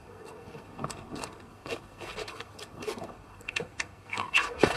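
Handling noise from a micro RC helicopter and its polystyrene packaging tray: plastic and foam rubbing and scraping, with irregular light clicks that grow louder near the end, as the helicopter is lifted out and its plastic canopy is worked off.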